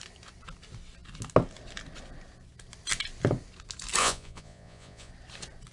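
Foil wrapper of a trading-card pack being torn open: a few short rips with crinkling, the loudest about one and a half seconds in and again between three and four and a half seconds in.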